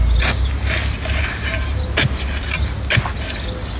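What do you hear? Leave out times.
Long-handled garden tools chopping into loose soil while a raised bed is dug over.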